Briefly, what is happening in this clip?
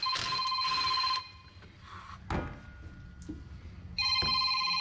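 Metal hand tools clicking and knocking against engine parts as a socket is worked onto a nut.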